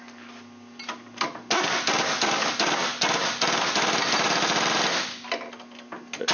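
Impact wrench hammering as it runs bolts into threaded holes to seat a front shock mounting bracket: one rattling run of about three and a half seconds, then a second run starting near the end.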